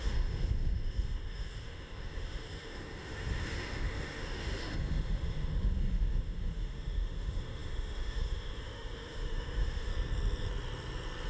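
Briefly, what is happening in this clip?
Kubota M6040SU tractor's diesel engine running under load as it hauls a loaded trailer through deep mud.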